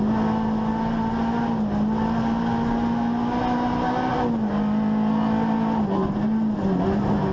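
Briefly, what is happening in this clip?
Opel Corsa rally car's engine heard from inside the cabin, pulling steadily at speed along a rally stage.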